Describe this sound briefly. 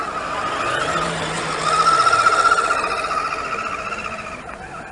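Radio-controlled scale crawler trucks' electric motors and gears whining, the pitch wavering with the throttle.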